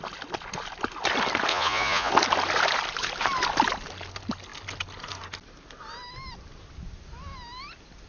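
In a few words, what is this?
water splashing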